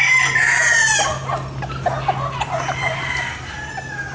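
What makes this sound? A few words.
rooster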